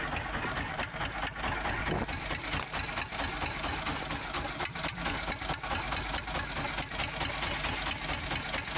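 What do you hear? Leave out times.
Small fishing boat's engine idling at sea, running steadily with an even, rapid pulsing beat.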